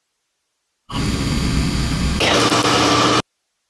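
A slowed-down recording of the final k of the spoken syllable 'bek': faint hiss during the closure before the consonant, then a sharp release burst of the k about halfway through, trailing off in breathy noise that cuts off suddenly.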